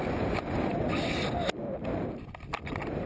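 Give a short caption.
Wind buffeting an action camera's microphone in paraglider flight: a loud, uneven rumble that surges and eases, with a few brief knocks.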